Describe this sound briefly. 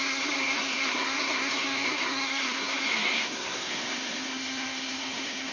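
Xiaomi Mijia 1C and Mi Robot Vacuum Mop P robot vacuums running in turn at different suction settings: a steady rush of fan noise with a faint hum.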